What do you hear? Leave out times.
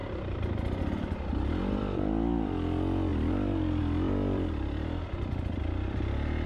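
Two-stroke dirt bike engine running under load while riding off-road.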